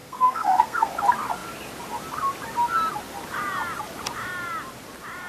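Australian magpie calling: a loose run of short fluting, warbled notes, then three fuller curving calls about a second apart near the end.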